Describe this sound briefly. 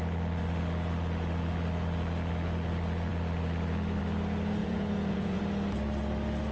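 Engine of a two-axle slope mower running steadily under load while its front-mounted rotary mower cuts standing grass.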